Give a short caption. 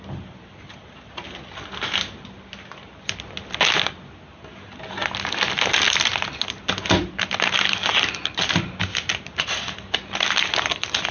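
Plastic Choki Choki chocolate paste sachets crinkling as they are handled and laid out on a table, in irregular bursts with a few sharp clicks as packets are set down.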